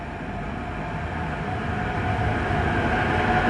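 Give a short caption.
CFL series 4000 electric locomotive running through the station at the head of a rake of double-deck coaches.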